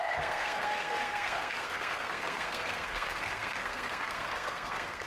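Audience applauding, with a few held whoops and cheers in the first second or so, the clapping then slowly dying away.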